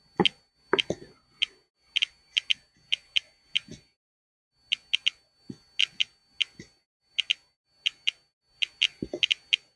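Handheld radiation detector clicking and beeping at irregular intervals, about three counts a second, held at radium-painted watch dials. The rapid count is the sign of their much higher radioactivity.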